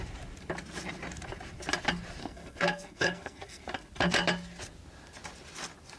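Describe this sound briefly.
A low folding camp table with a wooden slat top clacking and knocking as it is set up by hand.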